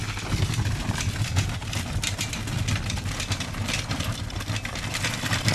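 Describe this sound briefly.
Small wheels of a hand-pulled luggage trolley rolling over a gravel path: a steady rumble with rattle, overlaid by a constant crunch of gravel.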